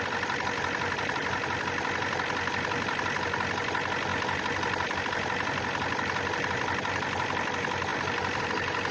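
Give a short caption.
Ford 7.3-litre IDI turbo-diesel V8 of a 1994 F250 idling steadily.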